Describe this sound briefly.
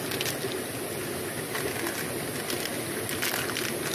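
Plastic-foil instant-coffee sachet crinkling as it is shaken out and torn open by hand.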